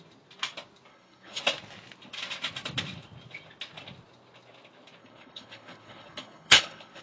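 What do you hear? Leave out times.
Salmon fillets being laid and shifted by hand on the metal grill rack of a ProQ bullet smoker: scattered clicks, knocks and rustles.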